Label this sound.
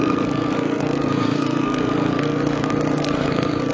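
motorcycle engine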